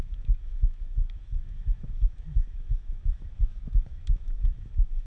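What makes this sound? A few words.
bicycle riding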